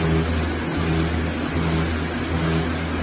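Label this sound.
block machine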